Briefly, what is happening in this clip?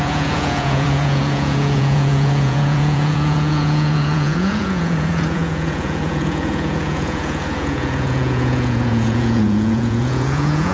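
Suzuki Samurai's engine held at high revs while it does burnouts, spinning its tyres. The pitch holds steady for stretches and dips and climbs again several times.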